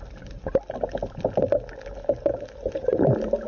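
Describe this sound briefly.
Muffled water noise heard underwater: gurgling and sloshing with a low rumble, and frequent small clicks and knocks as the net and its catch move past.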